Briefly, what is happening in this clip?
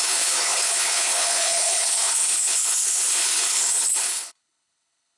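Table saw running and ripping a thin hardwood board: a steady, loud hiss and whine whose pitch sags slightly in places as the blade takes the wood.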